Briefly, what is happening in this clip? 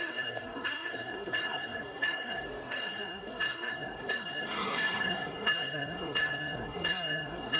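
GE ES44AC diesel locomotives idling at a standstill.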